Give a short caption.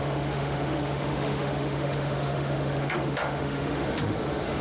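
Purse seiner's diesel engine running at a steady drone.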